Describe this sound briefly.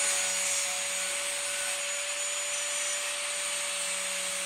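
Angle grinder with a thin cutting disc running at steady speed and slicing slots into thin sheet metal: a constant whine over the hiss of the disc biting the metal.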